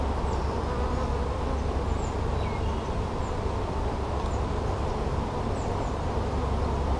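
Honey bees buzzing steadily over an opened hive: a dense, even hum.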